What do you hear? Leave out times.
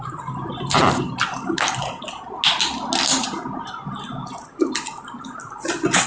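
Wet crackling and squishing of cooked shell-on prawns being peeled by hand and eaten, with chewing, in irregular short clicks.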